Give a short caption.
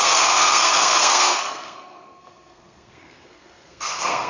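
Milwaukee M12 Fuel cordless drill driving screws into a light-gauge galvanized steel roof truss.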